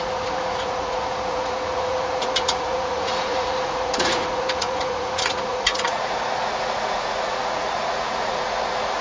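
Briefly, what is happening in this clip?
A firewood processor running with a steady machine hum.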